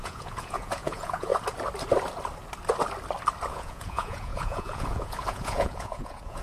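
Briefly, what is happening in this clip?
Small dog splashing and wading in a shallow inflatable paddling pool, water sloshing and lapping with irregular splashes, and plastic play balls knocking about in the water.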